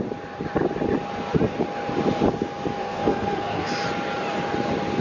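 Airliner engine noise on an airport apron: a steady whine over a rushing roar, with scattered low thumps.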